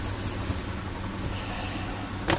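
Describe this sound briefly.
Handling of a plastic motor-oil bottle and a plastic telescopic funnel: a light rustle.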